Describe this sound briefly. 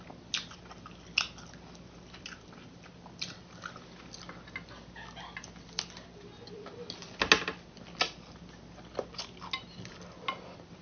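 Close-miked chewing of king crab meat and noodles, with many short sharp wet clicks and smacks scattered throughout.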